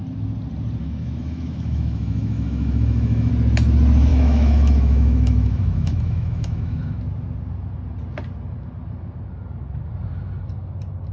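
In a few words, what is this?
vehicle engine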